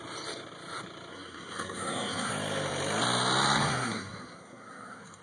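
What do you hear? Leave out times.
A car passing close by.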